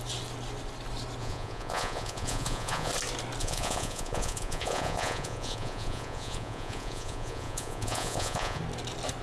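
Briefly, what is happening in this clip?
Hands rubbing and turning oiled acorn squash slices on a foil-lined baking tray: irregular crinkles of aluminium foil and soft knocks of the squash pieces, over a steady low hum.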